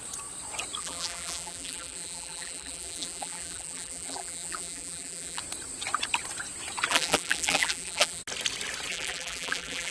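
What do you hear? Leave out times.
Water dripping and splashing as a fishing net is worked in a lake.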